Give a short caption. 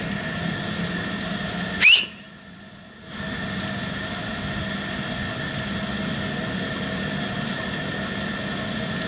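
Five short, sharp whistles, each rising quickly in pitch, come at irregular intervals.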